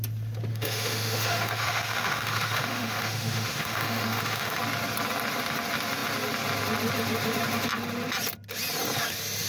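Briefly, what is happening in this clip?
Power drill boring a twist bit through a 4 mm oiled steel plate, throwing curled swarf.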